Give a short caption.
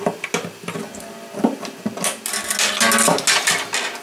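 Steel strings being taken off an Aria acoustic guitar: the bridge pins are pried out with pliers, giving repeated clicks, knocks and metallic rattles from the slack strings.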